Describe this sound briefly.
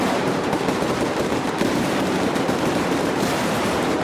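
Strings of firecrackers hung on wires over a crowd going off in a dense, unbroken rapid-fire crackle of bangs, loud throughout with no let-up.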